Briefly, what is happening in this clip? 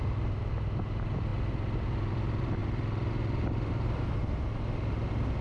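Triumph Street Twin's 900 cc parallel-twin engine and exhaust running steadily at an even engine speed.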